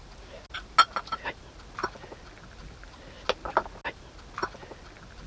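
A few light clinks and clicks of kitchenware being handled: a metal spoon against a ceramic mug and a plastic lid being set on it. They come in small scattered clusters, the loudest about half a second in.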